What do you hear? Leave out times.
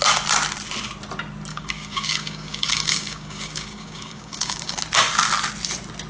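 Close-up eating: crunchy fried snacks bitten and chewed in loud clusters of crunches.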